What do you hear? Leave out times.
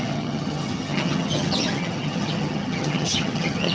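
A large aluminium pot of biryani masala water boiling hard, heard as a steady rumbling noise.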